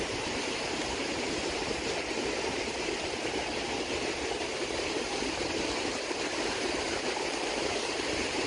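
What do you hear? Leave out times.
Steady wash of ocean surf breaking and running up a sandy beach, with an uneven low rumble underneath.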